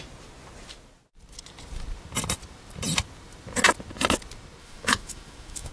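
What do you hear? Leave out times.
Cordless screw gun driving screw-in acoustic-panel anchors into a plywood wall.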